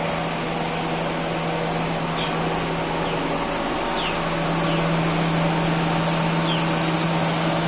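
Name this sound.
drilling rig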